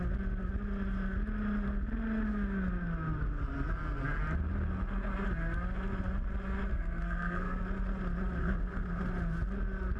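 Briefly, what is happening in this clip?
125cc two-stroke shifter kart engine running hard, heard onboard.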